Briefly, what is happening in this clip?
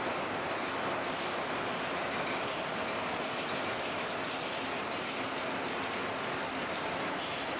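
Beverage canning line rated at 23,000 cans per hour running at production speed: a steady, unbroken din of cans clattering along the conveyors and through the machines, mixed with machinery noise.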